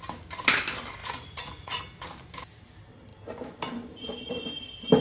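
Steel spoon scraping and clinking against an aluminium kadhai as a thick milk-powder dough is stirred, in irregular strokes with a louder knock near the end.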